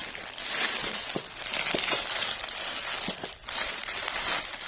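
Plastic pouches holding necklaces rustling and crinkling as hands shuffle and sort them, with many small crackles and a brief lull about three and a half seconds in.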